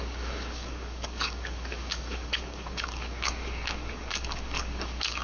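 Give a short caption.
Close-miked eating of crispy fried chicken: many sharp, irregular crunches of the batter between bites and chewing. A faint steady low hum runs underneath.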